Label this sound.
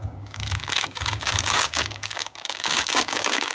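plastic bag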